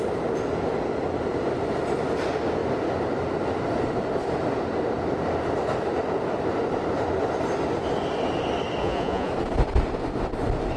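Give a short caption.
Budd R32 subway train departing and running into the tunnel with a steady rumble.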